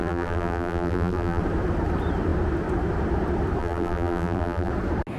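Steady cabin noise of a Boeing 747-8 in flight: the even rush of airflow and engines heard from inside the cabin. About four and a half seconds in it cuts off abruptly and resumes as a slightly thinner cabin noise with a few faint clicks.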